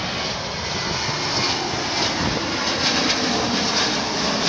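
Boeing 737 jet airliner climbing out after takeoff: a steady, loud rumble of its jet engines.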